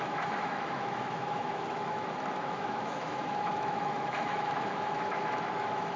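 Steady machine hum with an even, high whine from the chain-linked screw jacks lifting a steel tower silo, with a few faint clicks.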